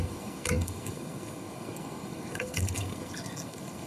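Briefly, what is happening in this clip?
A few sharp knocks and clunks.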